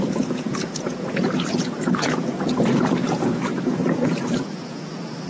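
Paddles dipping and splashing in water, with irregular drips and small knocks; the splashing stops about four and a half seconds in.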